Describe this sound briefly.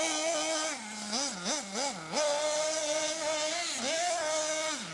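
Small nitro glow engines of RC buggies revving and buzzing at a high pitch, rising and falling with the throttle as the cars run.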